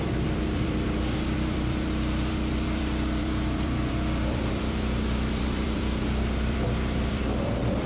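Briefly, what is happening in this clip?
Pressure washer running with a steady motor hum under the hiss of its high-pressure spray hitting a truck's tyres, rims and fenders.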